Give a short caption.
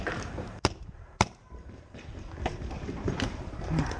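Paintball markers popping irregularly across the field, with faint voices in the background.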